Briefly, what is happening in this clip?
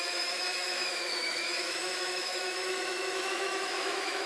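Small quadcopter drone's motors and propellers whining in flight, the pitch sliding up and down as the throttle changes, with louder swells a few times.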